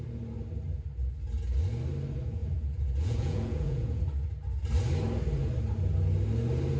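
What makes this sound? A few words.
car engine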